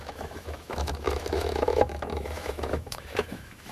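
Plastic refrigerator ice maker assembly being pulled partway out of its mount: faint scraping and rubbing of plastic on plastic with a few small clicks.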